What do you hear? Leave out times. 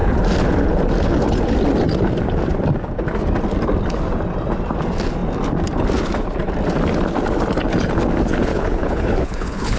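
Mountain bike riding downhill over rough, stony trail: a steady rush of tyre noise with constant rattling clicks and knocks from the bike over the bumps, and wind buffeting the microphone.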